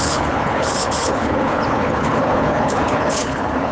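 Several short hissing bursts from a Krylon aerosol spray-paint can, sprayed in quick puffs. Under them runs a steady rumble of freeway traffic.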